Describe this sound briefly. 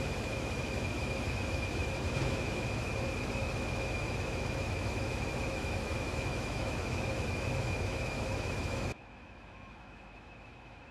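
Class 20 diesel locomotive standing with its English Electric engine idling.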